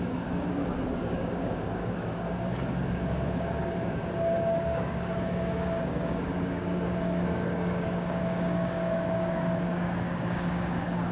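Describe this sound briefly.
Street traffic at a streetcar junction, with a steady low hum from vehicles as cars cross the tracks and a streetcar approaches.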